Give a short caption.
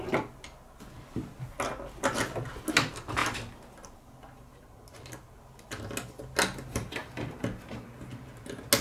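K'nex plastic rods and connectors clicking and snapping together as they are handled, with small knocks against a wooden table.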